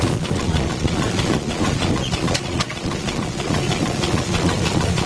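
Steam launch's boiler and steam plant running: a steady hiss and low rumble with a rapid, irregular mechanical clatter.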